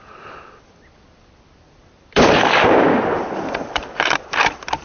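A single shot from an ATA Arms Turqua bolt-action rifle in .308 Winchester a little over two seconds in, its report fading away over about a second. Then the bolt is worked, making several quick metallic clicks.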